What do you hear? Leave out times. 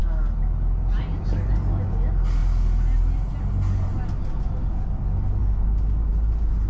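Volvo B9TL double-decker bus with a nine-litre six-cylinder diesel and ZF Ecolife gearbox, driving along, heard from inside on the upper deck as a steady deep drone.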